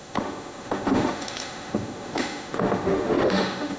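Plastic flaring-kit cases being handled and put away: a string of irregular clicks, knocks and short scrapes, the loudest knocks a little past halfway and near the end.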